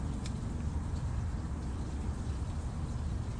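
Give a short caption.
A steady low rumble.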